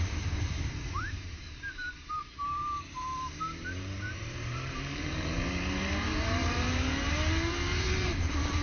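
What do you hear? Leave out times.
BMW S1000RR inline-four sportbike engine heard from on board over wind noise, revving hard.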